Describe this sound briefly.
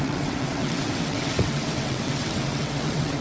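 High-speed catamaran ferry Leonora Christina under way, its engines giving a steady low hum under the rush of its foaming wake and spray.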